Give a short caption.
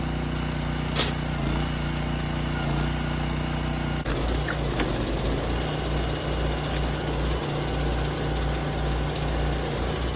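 Small gas engine of a hydraulic log splitter running steadily.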